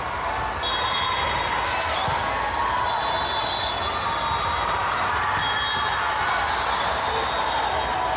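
Indoor volleyball rally on a hardwood gym floor: sneakers squeaking in short bursts, a few sharp ball contacts, and players' calls and spectator chatter echoing in the large hall.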